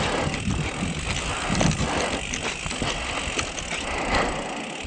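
Mountain bike rolling over a rough track, with tyre rumble and the bike rattling over bumps. The low rumble dies away near the end as the bike slows.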